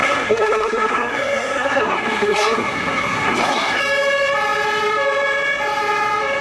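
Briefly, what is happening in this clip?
Diesel engines of fire vehicles running as they pull out of the station, a Mercedes Sprinter command van passing.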